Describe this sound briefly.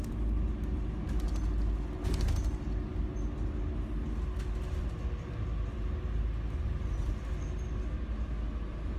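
Scania N250UD double-decker bus under way, heard from the top deck: a steady low rumble of the diesel engine and road noise.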